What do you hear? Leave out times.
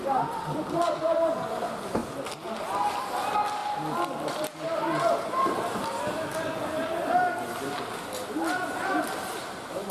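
Indistinct voices of spectators and players in a hockey rink, overlapping throughout, with a few sharp knocks from play on the ice.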